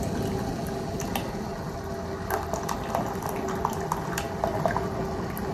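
Liquid snail soup base squeezed from a plastic sachet into a pot of hot water: dripping and small splashes, with a cluster of little clicks between about one and a half and four and a half seconds in, over a faint steady hum.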